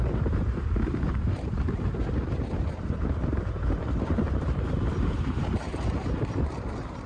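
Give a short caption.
Road and traffic noise from a car driving through city streets, with heavy wind buffeting on the microphone.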